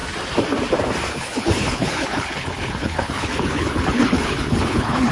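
Rubber inner tube running and bumping down a green mesh-lined tubing slide, a steady rushing noise with scattered knocks, mixed with wind buffeting the phone's microphone.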